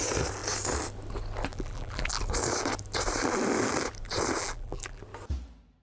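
A person slurping thin soupy noodles off chopsticks in several long, loud slurps, dying away near the end.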